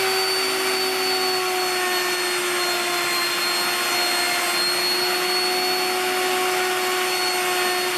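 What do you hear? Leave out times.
Router motor on a home-built CNC router running at full speed with a steady high whine, its pitch dipping slightly now and then as it cuts into a wooden board. A shop vacuum pulling dust from the router's shroud runs along with it.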